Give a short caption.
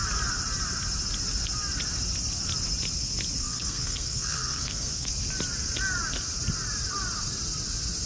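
Outdoor ambience: a steady high insect drone, with short, falling bird chirps repeating in runs throughout.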